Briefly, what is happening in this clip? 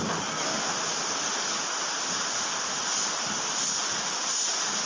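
Heavy rain pouring steadily onto a wet concrete lane and roofs.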